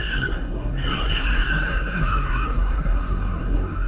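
A cat meowing twice: a short meow right at the start, then a long, drawn-out meow from about a second in that sags slowly in pitch.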